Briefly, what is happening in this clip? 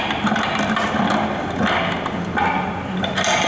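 Prepared acoustic guitar, its strings laced with chains and plastic tubing, struck and worked by hand: several sharp hits, each ringing and fading.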